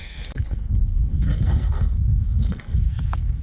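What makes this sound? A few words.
hand tools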